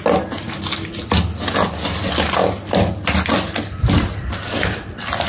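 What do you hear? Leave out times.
Hand squishing and kneading chicken leg pieces in a thick wet masala marinade in a stainless steel bowl: irregular wet squelches and slaps.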